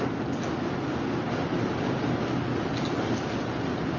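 A few faint snips of scissors cutting into a paper twenty-dollar bill, near the start, about half a second in and around three seconds in, over a steady low room hum.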